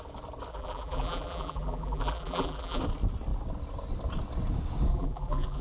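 Uneven low rumble with scattered knocks, scrapes and rustles as a caught fish is handled into a plastic cooler box.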